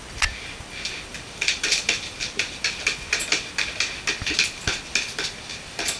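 Two sharp knocks near the start, then a dog lapping at a water bowl inside a plastic tub, a fast even run of small wet clicks, several a second.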